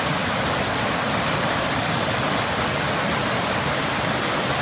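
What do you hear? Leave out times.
Waterfall rushing steadily, a dense hiss of falling water.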